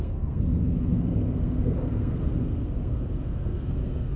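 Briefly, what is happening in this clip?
A steady low engine rumble, with a few faint clicks over it.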